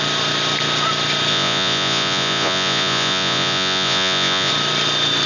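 Concrete pump truck's engine running steadily at a constant speed, with a steady high whine over the drone. Two sharp clicks from the site tools, about one second and just under two and a half seconds in.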